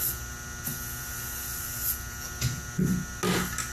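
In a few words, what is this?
paintbrush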